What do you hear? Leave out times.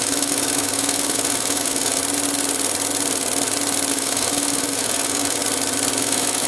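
Industrial embroidery sewing machine running at a steady speed as fabric is hand-guided under the needle.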